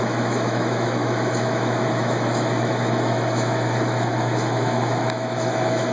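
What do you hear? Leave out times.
Steady hum and airy hiss of a grocery store's ventilation and refrigeration machinery.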